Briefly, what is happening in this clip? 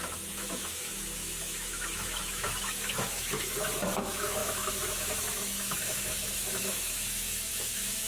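Kitchen tap running steadily into a stainless steel sink while leafy greens are rinsed and swished by hand in a bowl.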